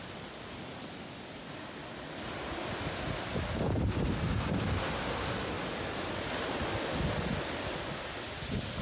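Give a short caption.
Sea waves breaking and washing up the beach, swelling and fading in repeated surges.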